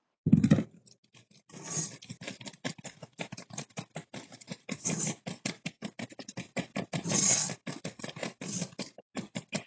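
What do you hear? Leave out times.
Seasoned broccoli and carrots being shaken and tossed in a container.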